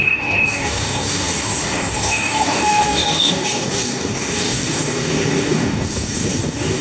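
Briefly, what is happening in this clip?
Diesel-hauled freight train passing: a diesel locomotive runs as it approaches, with steady high tones in the first part. Later, loaded tank wagons roll past close by, their wheels squealing and clacking over the rail joints.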